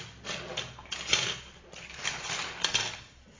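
Hard plastic parts of a toy playground set clicking and clattering on a wooden tabletop as they are tipped out of a plastic bag and handled, with the bag rustling. The clatter dies down shortly before the end.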